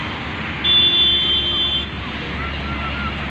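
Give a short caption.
Floodwater rushing across a road in a steady roar, with a heavy truck's engine running as it drives through the water and voices in the distance.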